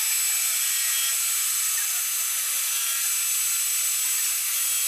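End mill on a jig-boring machine cutting away excess weld from a main-bearing saddle of a Hyundai Sonata 2.4 cylinder block: a steady, even milling noise that trues the bearing-cap seating surface.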